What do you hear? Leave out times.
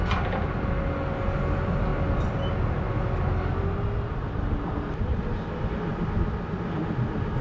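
Farm tractor's diesel engine running steadily while a manure spreader is hitched up.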